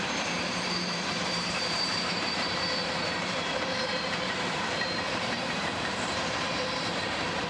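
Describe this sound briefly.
Freight train cars (tank cars, covered hoppers and autoracks) rolling steadily past on the rails, with high-pitched wheel squeal coming and going.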